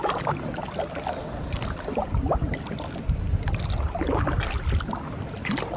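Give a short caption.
Kayak paddle strokes in lake water: irregular splashes and drips as the blade dips and lifts out.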